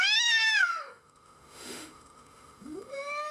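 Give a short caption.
A house cat yowling in threat at a lynx outside the glass.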